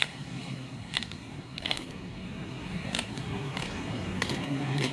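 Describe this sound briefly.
Raw basmati rice grains crunched between the teeth.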